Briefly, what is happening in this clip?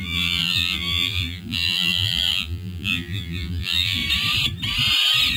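Young peregrine falcons food-begging: many harsh, high, screechy calls overlapping almost without a break, over a low steady rumble.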